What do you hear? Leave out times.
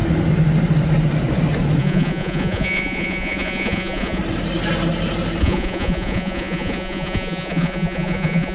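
Moving vehicle's engine running steadily.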